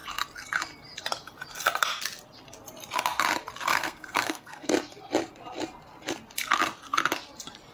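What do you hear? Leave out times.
Hard clear ice being bitten off a large block and chewed: a close, irregular run of sharp crunches and cracks.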